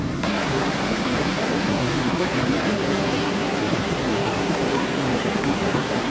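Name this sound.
ocean waves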